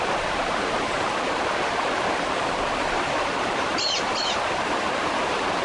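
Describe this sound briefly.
Waterfall rushing steadily.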